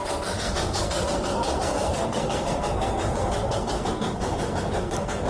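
Darjeeling Himalayan Railway steam train running slowly with a fast, steady rhythmic beat. Its whistle blast cuts off with a slight fall in pitch as the sound begins, and is the loudest part.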